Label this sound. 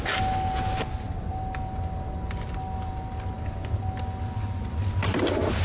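car door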